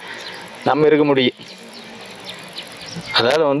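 A man speaking in short phrases, with a faint steady buzz of insects behind the pauses.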